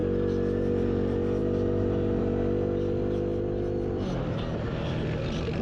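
CFMoto 500's single-cylinder engine running at a steady, even speed. About four seconds in, the steady tone drops lower and turns rough and uneven.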